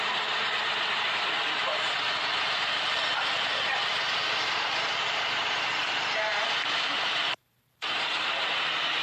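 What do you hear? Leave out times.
Street noise of people talking over a running vehicle engine.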